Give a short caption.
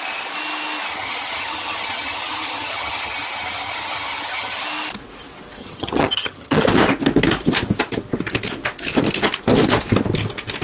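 Metal-cutting vertical bandsaw running steadily as it cuts the profile of a steel mounting plate, with a faint wavering whine over an even hiss.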